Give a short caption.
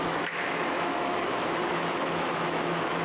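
Seoul Metro Line 2 subway train noise heard from inside the car, a steady rumble with a low hum.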